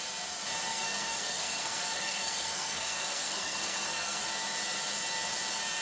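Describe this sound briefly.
Robot-held abrasive belt grinder running on stainless steel, grinding down weld seams.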